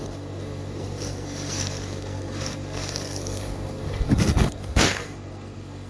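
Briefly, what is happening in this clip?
Handling noise: a ginger kitten's fur and the holder's clothes rustle and scrape against the phone's microphone in irregular scuffles.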